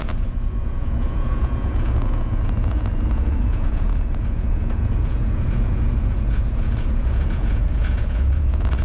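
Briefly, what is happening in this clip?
City bus driving along a winter road: a steady, loud low rumble of engine and tyres, with a faint steady whine. A few brief knocks and rattles come through it.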